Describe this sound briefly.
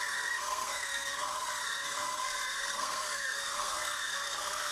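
Electric rotating potato peeler running, its small motor turning a potato against the peeling blade.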